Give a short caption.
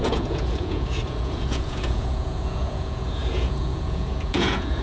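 Foil-wrapped brisket going back into a foldable stainless-steel camp oven.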